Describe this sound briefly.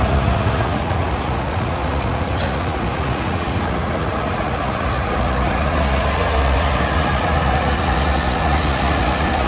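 Steady vehicle engine and road-traffic noise.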